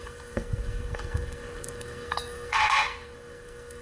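Small metal clicks and clinks of lock pins and steel tweezers being handled over a plastic pinning tray while a mortise cylinder is taken apart. There is a sharp click at the start, a few faint ticks after it, and a short louder clink about three seconds in, over a faint steady hum.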